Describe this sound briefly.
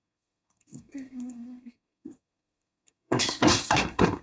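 A hard plastic toy pony tapped and knocked against a floor in a quick run of knocks, as if walking.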